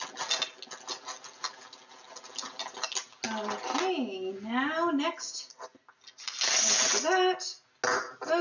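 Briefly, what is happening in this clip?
Cheddar fish-shaped crackers pouring from their bag into a measuring cup: a long, dense patter of small crackers with bag rustle.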